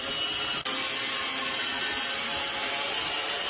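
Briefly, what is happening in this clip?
Angle grinder with a thin cut-off disc cutting through hardened bearing-race steel, a steady high whine over harsh grinding noise.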